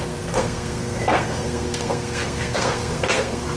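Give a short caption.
Light, irregular clicks and taps of a plastic e-bike battery box being handled and set onto the bike's rear rack, over a faint steady hum.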